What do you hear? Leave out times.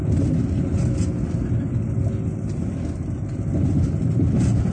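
A vehicle engine running steadily with tyres rolling over a rough dirt track, heard from inside the cabin, with many small knocks and rattles throughout.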